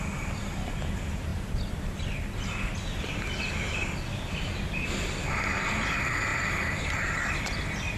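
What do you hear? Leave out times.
Outdoor park ambience: a steady low background hum with birds chirping on and off.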